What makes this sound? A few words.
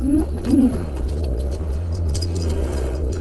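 dog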